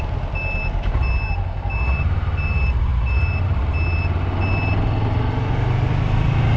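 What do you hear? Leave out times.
Motor traffic.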